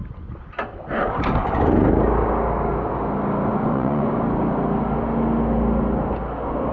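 A few sharp clicks, then the engine of a high-pressure drain jetter starts about a second in, comes up to speed and runs steadily.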